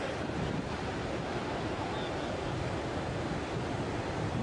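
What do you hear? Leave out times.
Flash floodwater rushing through the piers of a concrete bridge, a steady, dense churning noise, with wind buffeting the microphone.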